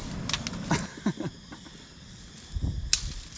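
Dry twigs and bare branches cracking and snapping as a person pushes and steps through brush, with rustling and low bumps from handling.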